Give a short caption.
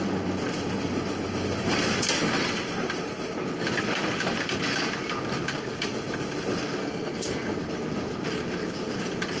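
Electric streetcar running along the track.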